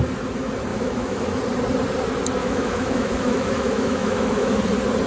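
Honeybees from a freshly hived swarm humming steadily as they fly around the hive and fan at the entrance, which the beekeeper reads as the sign that the queen is inside. A brief sharp click comes right at the start.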